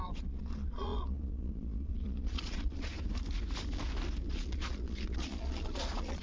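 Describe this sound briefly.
Wind rumbling on the microphone throughout.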